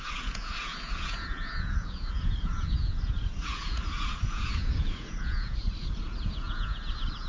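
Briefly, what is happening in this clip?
Wildlife calling together: many short, overlapping chirping calls over a low rumble.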